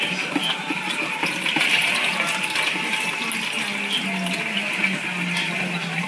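Water swirling and sloshing in a plastic gold pan as sluice concentrates are panned down toward the black sand, with small gritty ticks of sand and gravel. A steady low hum runs underneath.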